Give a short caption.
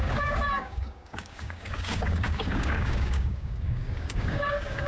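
Mountain bike rattling and clattering over rocky trail, with wind rumbling on the microphone.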